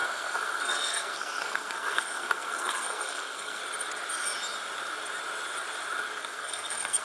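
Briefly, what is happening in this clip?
LGB model streetcar running along garden-railway track: the steady whir of its small electric motor and gearing, with scattered light clicks.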